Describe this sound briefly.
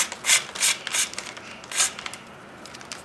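Flat reed lashing being pulled through a basket's rim and weave, giving dry scraping and rubbing strokes.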